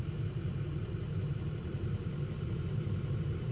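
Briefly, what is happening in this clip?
2004 Ford F-450 Super Duty's 6.0 L Power Stroke V8 turbo-diesel idling, a steady low rumble.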